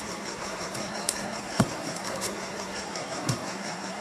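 A few faint, sharp clicks and taps from a glass nail polish bottle and its brush cap being handled, over a steady low hum.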